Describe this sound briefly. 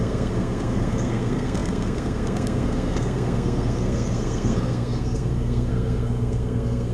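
A steady low electrical hum from the nest camera's microphone feed. Small songbirds sing short high trills of rapidly repeated notes several times over it.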